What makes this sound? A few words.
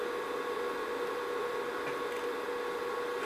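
welder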